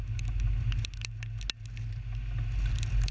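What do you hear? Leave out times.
Storm-chasing vehicle driving on a rural road: a steady deep road and wind rumble, with scattered sharp clicks and taps.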